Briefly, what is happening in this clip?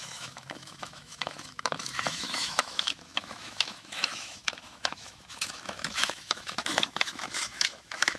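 Hockey sticks clacking against a puck and skate blades scraping on ice: a run of sharp, irregular clicks over a scratchy hiss.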